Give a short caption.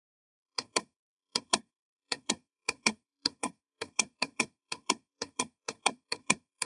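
Computer mouse clicking over and over on a scrollbar arrow.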